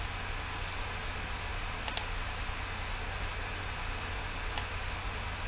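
Computer mouse clicking a few times, including a quick double click about two seconds in, over a steady low hum.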